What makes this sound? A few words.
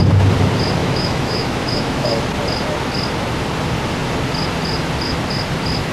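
insect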